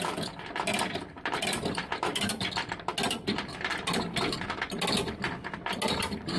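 Ratchet load binder being cranked to tighten a transport chain, its pawl clicking in a rapid, continuous run of sharp clicks.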